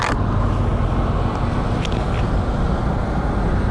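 Yamaha MT-15's single-cylinder engine running steadily while riding at road speed, mixed with wind and road noise, with a short rush of noise just at the start.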